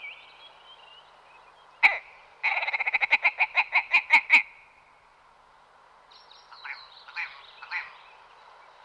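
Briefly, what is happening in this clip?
Willow ptarmigan calling.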